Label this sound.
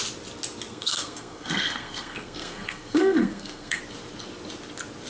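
chewing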